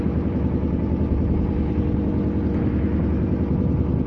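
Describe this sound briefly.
A fishing boat's engine running steadily, an even, unchanging hum.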